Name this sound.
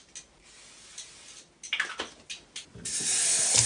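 water tap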